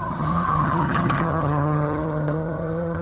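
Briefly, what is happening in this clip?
Hillclimb competition cars, among them a Mitsubishi Lancer Evolution, passing flat out one after another: engines revving high and dropping back at each gear change.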